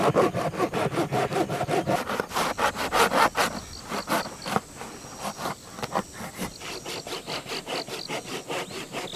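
A small handsaw cutting through the hard shell of a dried bottle gourd, quick back-and-forth strokes, louder for the first few seconds and softer after about four seconds in.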